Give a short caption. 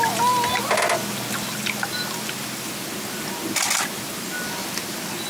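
Camera shutters firing in short rapid bursts.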